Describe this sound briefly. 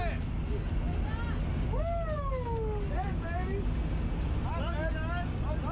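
Steady drone of a jump plane's engine and propeller heard inside the cabin in flight.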